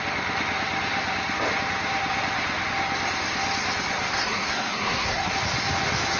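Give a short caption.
Circular sawmill running steadily with a high whine as its blade cuts a coconut-wood log.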